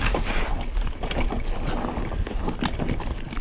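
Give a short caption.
Mountain bike riding over a rough trail: tyres crunching and the bike rattling, with many short knocks. Wind buffets the microphone, giving a steady low rumble.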